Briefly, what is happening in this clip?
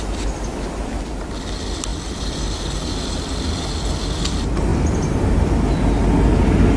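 Freight train rolling across a steel truss railway bridge: a low rumble of wheels on rail that grows steadily louder.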